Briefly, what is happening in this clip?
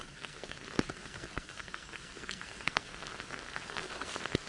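Rain falling in a forest: a steady hiss of rain with many scattered sharp drops.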